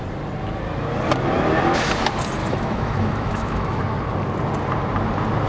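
Subaru WRX turbocharged flat-four being restarted with the key after stalling, catching about one and a half seconds in and then running, with the key ring jangling against the steering column. The stalling is blamed on a cheap eBay blow-off valve venting too much.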